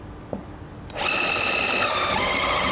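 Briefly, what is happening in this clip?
Electric motor of a Böllhoff E-PSG installation tool whining as it drives a HELICOIL coil thread insert into a tapped hole.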